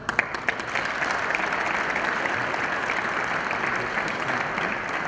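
Applause from a crowd of seated players clapping their hands. It opens with a few separate claps and builds within about a second into dense, steady clapping that eases slightly near the end.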